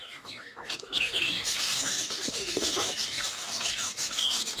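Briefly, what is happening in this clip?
Budgerigars chattering and warbling, a near-continuous stream of high chirps and twitters.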